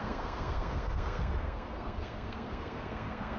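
Mountain river water rushing in a steady wash of noise, with the microphone buffeted by low rumbling bumps about half a second in.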